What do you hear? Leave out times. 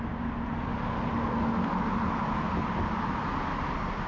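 City street traffic.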